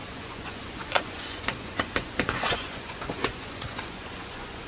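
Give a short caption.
Glossy pages of a thick photobook being turned and smoothed by hand.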